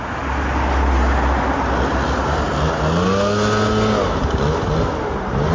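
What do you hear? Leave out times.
Petrol backpack leaf blower engine revved up and down with the throttle.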